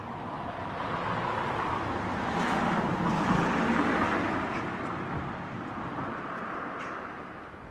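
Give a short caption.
A car passing along the road.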